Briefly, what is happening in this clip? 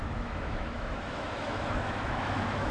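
Road traffic.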